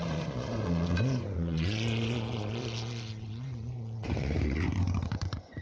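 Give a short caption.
Rally car engine coming on at speed along a dirt road, its pitch dipping and climbing through gear changes as it nears.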